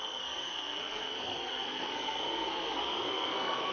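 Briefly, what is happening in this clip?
RET metro train pulling out of an underground station.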